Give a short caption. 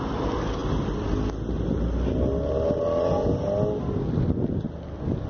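Wind rushing over the microphone of a camera riding along on a bicycle, with road noise and passing motor traffic mixed in.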